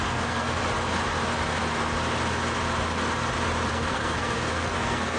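Porsche 944's four-cylinder engine idling steadily.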